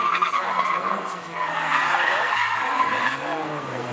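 A drifting car's tyres screeching in a long, wavering squeal as it slides sideways, with the engine running hard under it.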